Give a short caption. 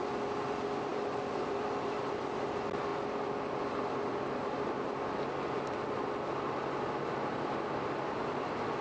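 Cabin sound of a Suzuki Every kei van with Auto Gear Shift, heard from its cargo area while cruising at a steady speed: the 660 cc three-cylinder engine's drone mixed with road and wind noise.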